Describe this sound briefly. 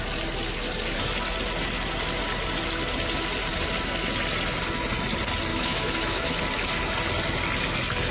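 Water running steadily in a constant rush, with a faint steady hum underneath.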